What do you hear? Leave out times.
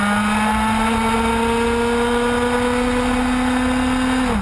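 TKM Extreme kart's 115cc two-stroke engine at racing speed.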